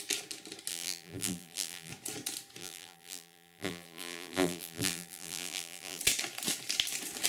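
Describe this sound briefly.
Plastic shrink wrap on a cardboard card box crinkling and tearing as it is cut with scissors and peeled away.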